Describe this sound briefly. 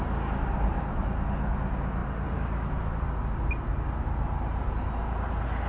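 Diesel locomotives leading a BNSF double-stack container train drawing nearer, their engines making a low, steady drone that grows gradually louder.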